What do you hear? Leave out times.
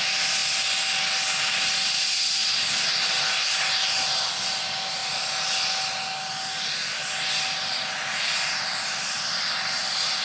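Twin turboshaft engines of a McDonnell Douglas MD902 Explorer helicopter running during start-up: a steady high whine and hiss with a faint steady tone under it, swelling and easing slightly in loudness.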